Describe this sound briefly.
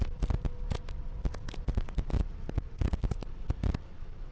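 Heavy rain pelting a vehicle's windshield and body, a dense irregular crackle of drop impacts, with a faint steady whine underneath.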